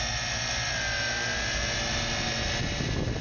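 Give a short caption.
A drone's electric motors and propellers whining, heard from the GoPro mounted on the drone itself. The whine is steady, with its pitch drifting up and down as the throttle changes.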